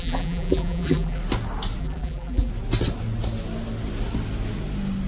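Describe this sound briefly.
Metal spoon stirring a wet flour mixture in a stainless steel bowl.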